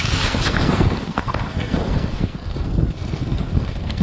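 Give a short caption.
Wind buffeting the microphone of a jockey's helmet camera on a galloping racehorse.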